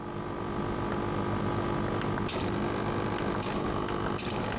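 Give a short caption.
Hobby servo motors of a robotic paintbrush arm whining and humming steadily as they hold and reposition the arm, the tone shifting a few times.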